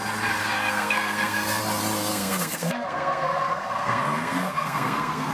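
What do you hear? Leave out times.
Drift cars sliding through the course, their engines revving up and down over and over while the rear tyres squeal and screech in a continuous slide.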